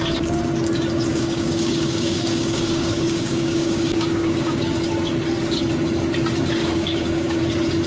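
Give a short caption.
Water running from a kitchen sink tap, with scattered clinks of dishes or utensils over a steady hum.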